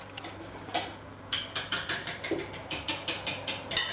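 Mascarpone being beaten by hand in a bowl, the utensil knocking rapidly and evenly against the bowl's side at about six strikes a second, starting about one and a half seconds in.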